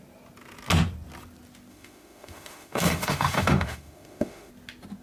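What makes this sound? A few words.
washing machine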